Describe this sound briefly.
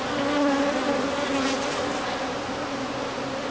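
Honeybees buzzing steadily in a low, even hum over an open hive and a frame of brood.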